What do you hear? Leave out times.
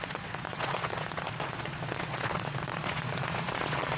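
Rain falling.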